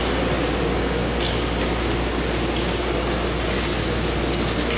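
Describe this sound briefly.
BART train standing at an underground platform with its doors open.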